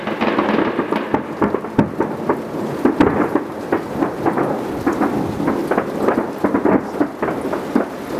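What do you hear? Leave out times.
A dense barrage of many fireworks going off at once: a continuous rolling rumble packed with frequent sharp bangs and pops.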